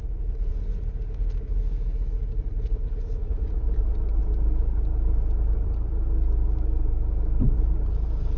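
Car driving, heard from inside the cabin: a steady low rumble of engine and road noise with a faint hum above it, growing louder about three and a half seconds in.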